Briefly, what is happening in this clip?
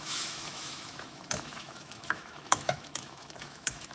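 Spatula stirring simmering bottle gourd and shrimp in a metal wok, its edge tapping and scraping against the pan in irregular sharp knocks, over a soft sizzling bubble.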